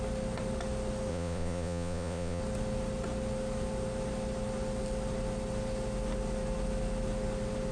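Steady background hum with a constant tone, and a few faint clicks from a small screwdriver and hands working the screen's mounting screws on a laptop.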